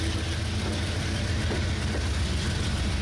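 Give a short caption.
Freight train passing close by.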